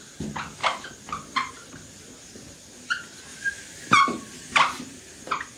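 A duster wiping a whiteboard, squeaking in short high squeals on its strokes, about eight times at irregular intervals.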